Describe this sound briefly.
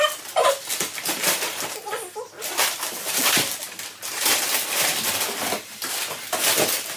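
Wrapping paper crinkling and cardboard boxes rustling and scraping as wrapped presents are handled and packed into the boxes. A few short, high, whining sounds that glide downward come through.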